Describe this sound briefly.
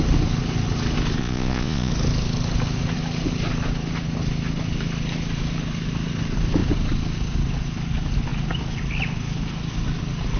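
Mountain bike ridden over a rough stony track: irregular rattling and knocking of the bike over a steady low rumble.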